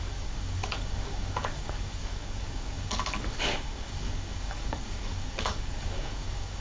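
Keystrokes on a computer keyboard: single key presses spaced about a second apart, with a quick run of several keys about two and a half to three and a half seconds in.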